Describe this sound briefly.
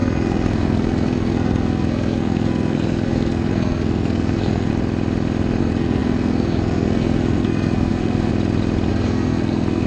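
Motorcycle engine running at a steady, even pitch while riding along.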